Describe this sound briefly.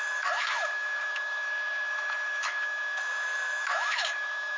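Tensile testing machine with a steady high-pitched whine, broken by scattered sharp clicks and ticks from the line grips being worked.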